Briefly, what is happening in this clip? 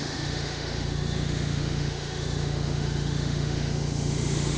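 Engine-driven pressure washer running with its wand spraying water onto brick pavers, a steady hiss over a low engine hum.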